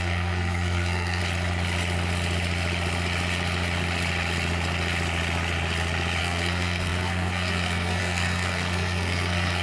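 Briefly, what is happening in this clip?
Caterpillar D6 crawler bulldozer's diesel engine running steadily under load as the dozer pushes earth with its blade, a deep, constant hum.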